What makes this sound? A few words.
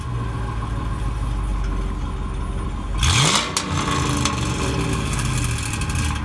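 car engine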